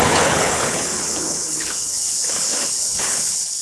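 The echo of a .375 CheyTac rifle shot dies away over the first second. Under it, insects chirr steadily and high, and a few faint knocks come later.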